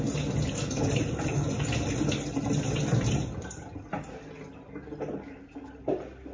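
Kitchen tap running into the sink while sweet potatoes are rinsed under it, steady for about four seconds before it goes quieter, with a few knocks of handling near the end.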